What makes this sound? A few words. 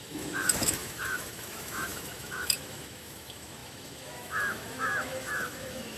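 bird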